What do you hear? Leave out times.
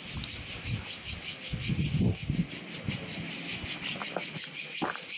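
Cicadas singing in the summer heat.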